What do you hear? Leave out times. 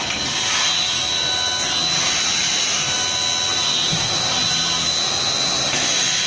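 CNC vertical machining centre milling a metal part under flood coolant: a steady high-pitched spindle whine over a constant hiss of coolant spray and cutting.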